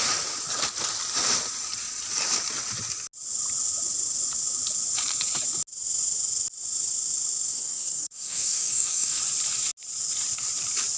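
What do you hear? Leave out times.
Steady, high-pitched insect chorus.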